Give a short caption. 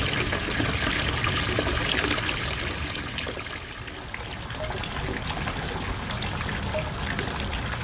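Water running steadily in a backyard garden pond.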